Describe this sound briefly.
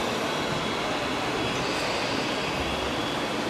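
A steady wash of background noise with indistinct voices in it, and a faint, thin, high steady whine running through it.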